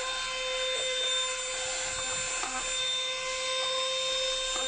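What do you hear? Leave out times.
Portable handheld car vacuum cleaner switched on.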